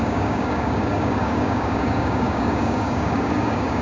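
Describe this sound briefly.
Putzmeister truck-mounted concrete boom pump running steadily, its truck engine and hydraulics giving a loud, even machinery noise.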